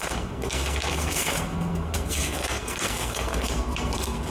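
A sheet of paper being unfolded and handled, making irregular crisp crackles and snaps.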